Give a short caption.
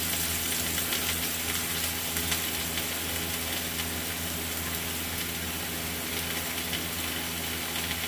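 Donggeurangttaeng (Korean pan-fried patties) sizzling steadily in oil in a frying pan, with a few light clicks.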